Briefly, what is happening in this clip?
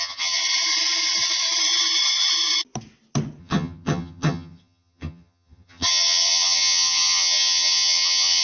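Ford Model T trembler (buzz) coil firing on a coil tester.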